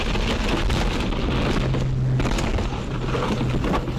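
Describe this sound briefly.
Mountain bike riding hard down a rocky dirt trail, heard from a camera mounted on the rider: a loud, continuous rumble of wind buffeting the microphone and tyres on dirt and rock. The bike knocks and rattles repeatedly over roots, rocks and drops.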